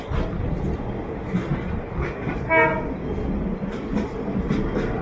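Passenger train running, heard on board: a steady rumble with wheels clattering and knocking over the rails. A short pitched tone sounds about two and a half seconds in.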